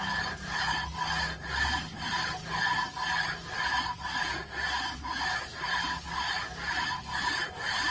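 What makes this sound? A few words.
metal rubbing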